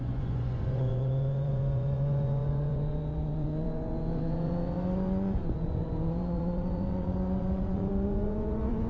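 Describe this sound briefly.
Kawasaki Z900 inline-four engine and exhaust heard from the rider's seat, pulling up through the gears.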